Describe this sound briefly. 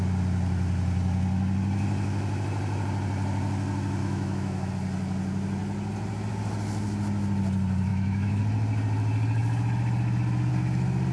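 Rock crawler buggy's engine running under load as it crawls up a steep rock ledge, its pitch rising and falling with the throttle.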